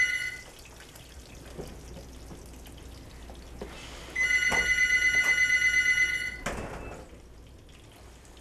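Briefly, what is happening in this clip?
A telephone ringing.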